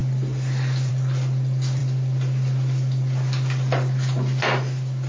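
Sparse clinks and taps of hands and bread against plates and bowls while eating, with one louder clink about four seconds in, over a steady low hum.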